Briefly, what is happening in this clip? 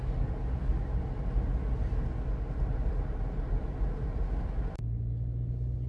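Road and engine noise inside a moving car at road speed, a dense rush over a steady low drone.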